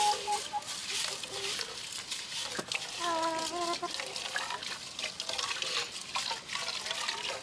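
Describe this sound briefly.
Water splashing and trickling.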